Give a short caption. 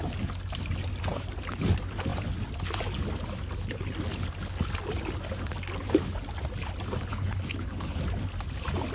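Water lapping against the hull of a Lifetime plastic kayak, over a low steady rumble.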